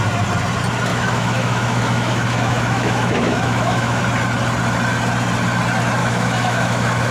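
Diesel engine of a Komatsu PC2000 hydraulic shovel running at a steady low idle, an even deep hum.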